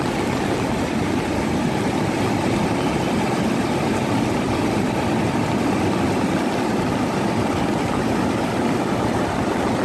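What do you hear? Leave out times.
Steady rushing water noise.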